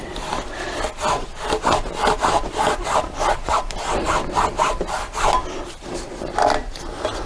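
Cloth rag being rubbed and scrubbed over the metal of a car's rear drum-brake hub and backing plate, in quick back-and-forth strokes about three or four a second, wiping off dirt. One louder scrape comes near the end.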